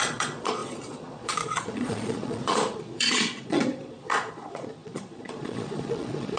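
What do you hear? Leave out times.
Metal spoon scraping and tapping against a steel pan and a steel mixer-grinder jar as the contents are knocked into the jar: repeated clinks and knocks.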